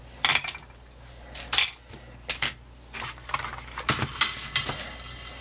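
Hard plastic toy RC car and its handheld remote being handled and set down on a table: a dozen or so irregular light clicks and clatters, thickest in the second half.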